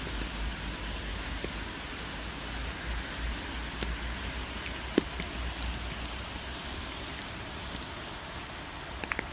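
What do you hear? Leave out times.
Steady rain hissing, with individual drops ticking sharply here and there.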